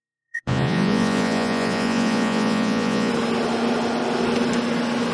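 A photocopier's button beep, then its motor starts with a quick rising whine and runs with a steady mechanical hum.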